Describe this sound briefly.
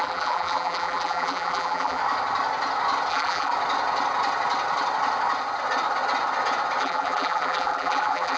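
Class 25 diesel engine sound from SWD's U-Drive sound file, played by the sound decoder in a Bachmann model locomotive through a double iPhone mini speaker.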